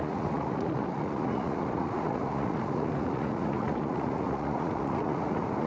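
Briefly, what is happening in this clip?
Steady, even drone of a large car ferry's machinery, the Shin Nihonkai Ferry Azalea, as it manoeuvres out of its berth.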